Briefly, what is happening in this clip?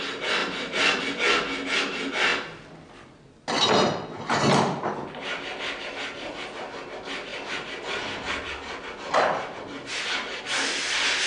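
Hand file scraping along a wooden shotgun stock in repeated strokes, rounding the comb.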